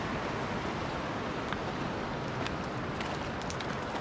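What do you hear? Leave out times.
Fast, shallow mountain stream rushing over rocks close to the microphone, a steady wash of water noise.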